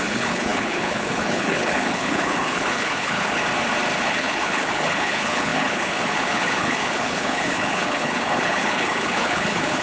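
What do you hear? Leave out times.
Eurocopter EC135 twin-turbine helicopter running on the ground with its rotor turning: a steady turbine whine over rotor noise.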